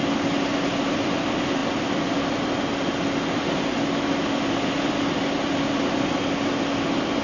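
Fire engines' diesel engines and pumps running steadily while supplying water to an aerial ladder's spray: a constant hum with one held tone over an even hiss.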